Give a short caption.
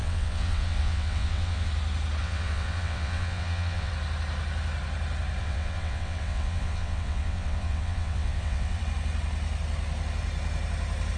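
Harley-Davidson Fat Bob 114's Milwaukee-Eight 114 V-twin idling steadily through its stock exhaust, just after being started.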